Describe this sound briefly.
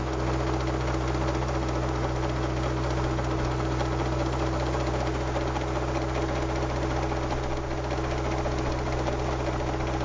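Combine harvester's diesel engine running steadily.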